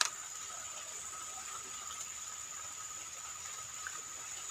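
Steady hiss of a small forest stream, with a steady high-pitched ringing over it and one sharp click just after the start.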